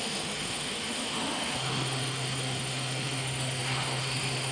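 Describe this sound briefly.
Automatic tool changer CNC router running its auto tool-length sensing cycle.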